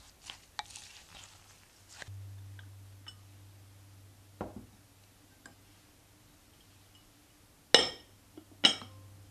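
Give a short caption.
A wooden spoon stirring diced strawberries and sugar in a glass bowl, with wet squishing and many small clicks and scrapes against the glass.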